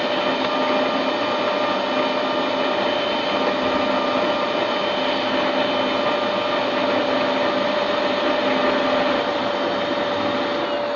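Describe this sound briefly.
Xerox C235 colour laser printer's internal motors and fan running with a steady whir and a hum.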